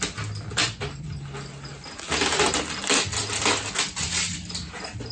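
Cardboard box and plastic packaging being opened and handled: scraping and crinkling with scattered sharp clicks, busiest and loudest about two to three seconds in.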